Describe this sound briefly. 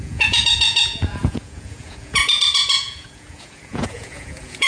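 Common moorhen calling.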